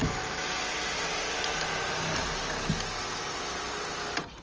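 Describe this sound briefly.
Power sunroof motor of a 1998 Nissan Altima running steadily as the sunroof slides open.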